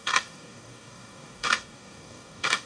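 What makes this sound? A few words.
click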